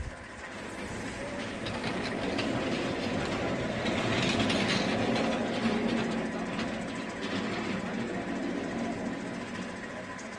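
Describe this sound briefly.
Small steel coaster's train running along its track, with people's voices around it.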